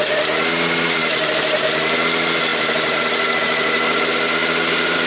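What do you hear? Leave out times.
Ventrac 4520Z tractor driving its KC180 stump grinder, the cutter wheel chewing into a stump. The engine runs steadily under a high whine, and its pitch sags briefly and recovers several times as the cutter takes bites under load.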